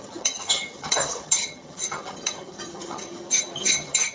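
A spoon scraping and clinking against a pot, about ten quick strikes with a bright ring, as the last of the sticky caramelized coconut mixture is scooped out.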